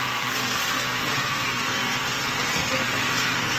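An engine idling steadily, a low even hum that does not change.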